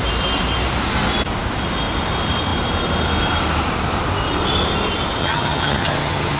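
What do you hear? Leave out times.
Steady outdoor street noise: a low rumble of road traffic with faint, indistinct voices in the background.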